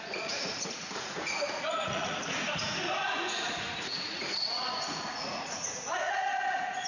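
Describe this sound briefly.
Indoor futsal game in a large hall: shoes squeaking on the court, the ball being kicked and thudding on the floor, and players shouting to each other.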